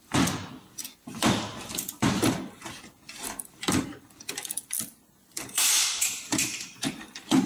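Chain-type exhaust pipe cutter being squeezed and turned around an exhaust pipe: irregular metallic clicks and scrapes as its cutting wheels bite into the pipe wall. The loudest is a sharp scrape about five and a half seconds in, as the cutter works through the last of the pipe.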